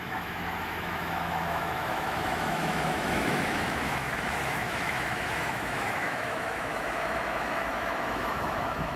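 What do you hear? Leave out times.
A train passing on the line.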